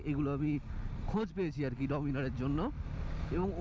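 A man's voice over a steady low rumble from a moving motorcycle.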